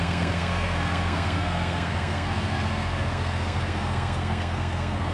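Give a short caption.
Preet 955 tractor's diesel engine running steadily under load, pulling an 8x8 disc harrow through the soil.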